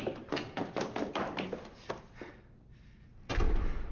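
Footsteps going quickly down hard stairs, about four steps a second, for the first two and a half seconds. After a pause, one heavy, deep thump comes near the end and is the loudest sound.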